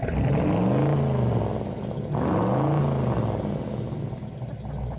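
1962 Chevrolet Bel Air's 409 cubic-inch V8 revved twice from idle, each blip of the throttle climbing and then dropping back, the second about two seconds in.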